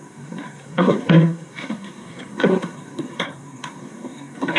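Wooden beehive frames knocking and clattering as they are handled in a wooden hive box: about five separate knocks, the loudest about a second in.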